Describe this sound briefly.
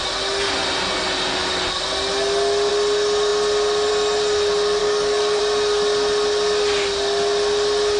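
Vacuum cleaner starting up and running steadily, its motor hum stepping up and down a little in pitch now and then.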